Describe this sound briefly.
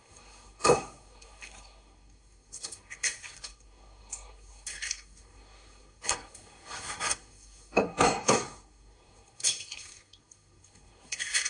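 Kitchen handling sounds: a run of separate clinks, knocks and taps, with a stretch of rustling packaging part way through, as a butter pack is handled, a paper-pulp egg carton is opened and eggs are tapped on a bowl and cracked into it.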